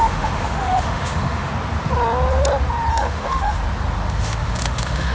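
Hens making soft, drawn-out wavering calls: one right at the start and a few more about one and a half to three seconds in.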